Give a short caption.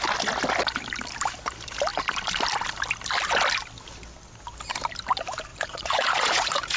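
Water splashing and sloshing in irregular bursts, with short lulls between them.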